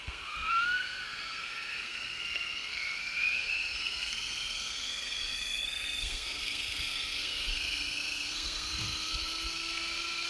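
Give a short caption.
Align T-Rex 450 electric RC helicopter spooling up on the ground.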